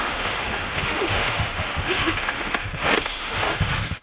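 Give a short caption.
Sharp clicks and knocks from handling cross-country skis and gear in the snow.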